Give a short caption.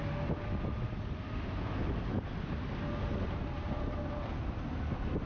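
Steady road and wind noise heard from inside a moving electric tricycle, with a faint whine that comes and goes.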